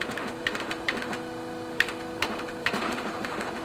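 Computer keyboard keys clicking in an uneven string as the volume key is pressed again and again, over a steady hum.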